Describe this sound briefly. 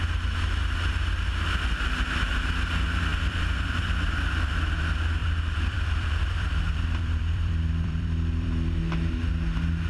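Single-engine propeller light aircraft's engine and propeller running steadily in flight, with wind rushing over the wing-mounted microphone.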